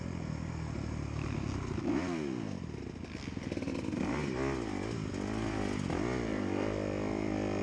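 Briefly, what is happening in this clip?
Onboard sound of an off-road dirt bike racing a rough woods trail, its engine revving up and falling off again and again as the rider shifts and throttles through the ruts, with rattling from the bike over the bumps.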